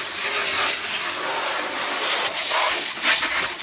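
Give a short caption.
Garden hose pistol-grip spray nozzle shooting a steady jet of water against a car's bodywork and onto gravel.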